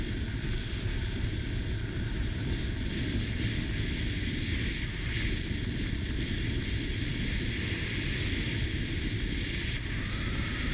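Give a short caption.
Steady wind rush over the microphone, mixed with engine and road noise from a SYM GTS 250 scooter cruising along an open road.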